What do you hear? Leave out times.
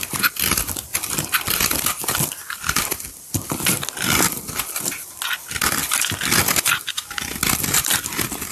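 A utility-knife blade shaving and carving a bar of dry soap: irregular runs of crisp crunching and crackling as flakes break off, with a few short pauses between strokes.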